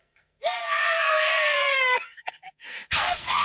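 A man screaming into a microphone: one long, high cry of about a second and a half that falls slightly in pitch, followed near the end by a second loud shout.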